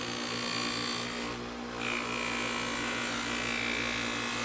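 Bench buffer motor running with a steady hum while a steel knife blade is pressed against the spinning buffing wheel charged with polishing compound, giving a steady hiss. The hiss breaks off briefly twice, near the start and about one and a half seconds in, as the blade is lifted and repositioned on the wheel.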